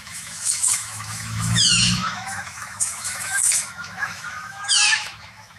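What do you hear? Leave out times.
A few short, high-pitched animal calls, each sliding downward in pitch.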